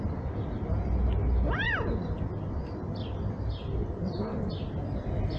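A cat meows once, a short call rising then falling in pitch about one and a half seconds in. Small birds chirp in the background, a repeated short chirp from about halfway on.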